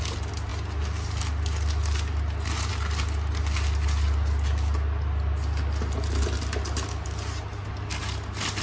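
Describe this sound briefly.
Plastic packaging wrap crinkling and rustling as parts are lifted out of a cardboard box.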